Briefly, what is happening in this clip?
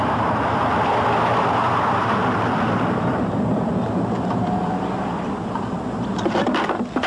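A car driving along a dirt road.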